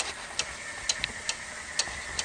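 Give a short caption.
Black Forest cuckoo clock's mechanical movement ticking steadily and evenly.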